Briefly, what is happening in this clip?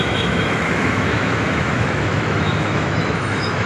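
Steady background traffic noise: an even low rumble with hiss and no distinct events.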